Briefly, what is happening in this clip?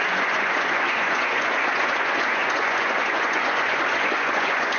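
Audience applauding steadily, a dense wash of many people clapping.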